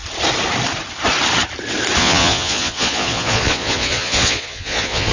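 Plastic bags rustling and crinkling in irregular bursts as gloved hands pull them back from vinegar-soaked steel bars.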